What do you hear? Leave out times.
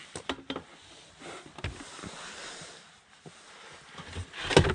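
Handling of a metal portable gas stove inside a car: knocks, scrapes and clattering as it is lifted and set down.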